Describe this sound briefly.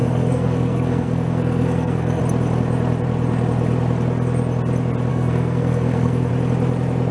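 Massey Ferguson tractor engine running steadily as the tractor drives in first gear high range.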